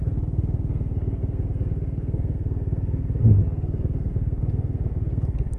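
Motorcycle engine running with a steady, even low pulse as the bike is ridden.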